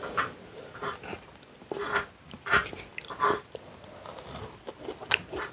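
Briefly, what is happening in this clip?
Close-miked eating: a man chewing and slurping stir-fried hakka noodles, with irregular sharp clicks of a metal fork against the plate.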